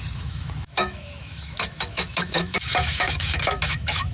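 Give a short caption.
Egg being beaten briskly with a flat metal utensil in a stainless-steel bowl.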